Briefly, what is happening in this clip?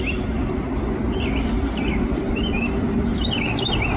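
A songbird chirping in repeated short bursts, over the low rumble and hum of an approaching diesel freight locomotive that grows steadily louder.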